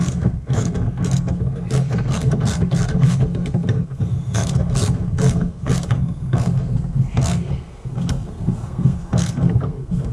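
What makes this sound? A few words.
ratchet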